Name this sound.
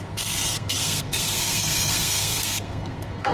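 aerosol can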